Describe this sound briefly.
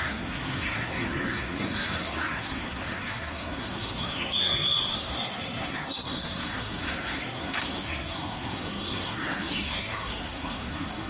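Forest ambience: small birds chirping and whistling on and off over a steady high hum and a low background rumble, with a few faint clicks.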